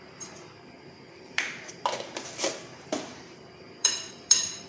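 A metal spoon stirring black sesame seeds into a bowl of batter, clinking against the side of the bowl about seven times from one and a half seconds in. The last two clinks are the sharpest and ring briefly.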